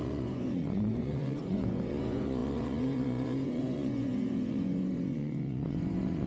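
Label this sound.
motorcycle engine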